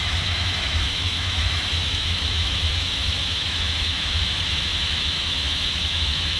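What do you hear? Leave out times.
Nissan Z driven at speed on a race track: a steady, muffled rumble of engine, wind and tyre noise with no clear revving.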